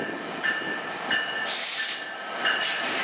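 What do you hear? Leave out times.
GO Transit train led by an MP40PH-3C diesel locomotive pulling into the station and its bilevel coaches rolling slowly past close by.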